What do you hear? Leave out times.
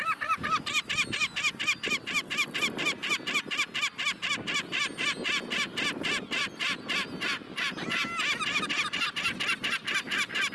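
Kelp gull calling: two or three single calls.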